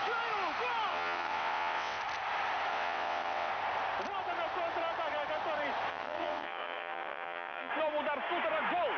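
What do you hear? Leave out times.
Football stadium crowd noise from a match broadcast: a steady din of many voices throughout.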